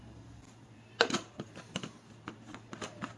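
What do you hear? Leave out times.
Hard plastic clicks and knocks as the parts of a Ninja Foodi Power Blender (blade assemblies, pitcher, motor base) are handled and fitted together.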